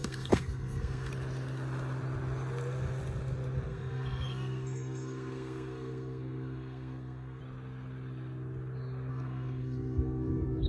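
A steady, low engine-like hum with several overtones runs throughout. About half a second in there is a sharp knock as the electric scooter is kicked off. A hiss follows and eases off as the scooter rides away, and birds chirp near the end.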